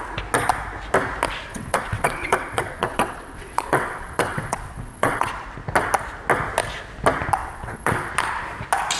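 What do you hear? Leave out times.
Table tennis rally.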